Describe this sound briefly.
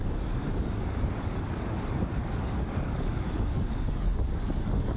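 Wind buffeting the microphone over the steady noise of surf and of muddy floodwater gushing up from a drain outlet on the beach.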